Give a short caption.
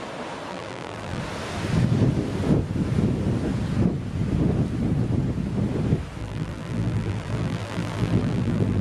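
Strong wind gusting across the microphone in uneven surges, over a steady wash of surf from a stormy sea.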